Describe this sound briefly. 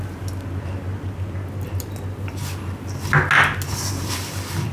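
A hand squeezing and kneading crumbly bajra (pearl millet) flour dough, bound with curd, in a stainless steel bowl: soft, irregular rustling and squishing.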